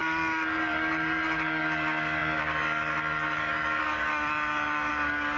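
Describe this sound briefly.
Yamaha R6 inline-four sport-bike engine heard on board, held at steady revs through a long leaned-over corner.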